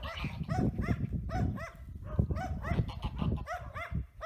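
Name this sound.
dog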